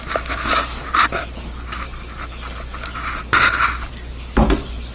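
Breathy panting close to the microphone, coming in a few soft puffs, with a short low bump near the end.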